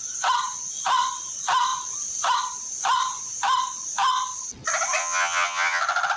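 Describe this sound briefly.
White-breasted waterhen calling, a recorded call of the kind played as a lure.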